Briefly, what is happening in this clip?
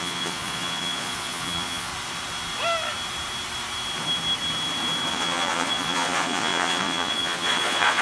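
Pet blow dryer running with a steady rush of air and a thin high whine, drying a freshly bathed dog's wet coat.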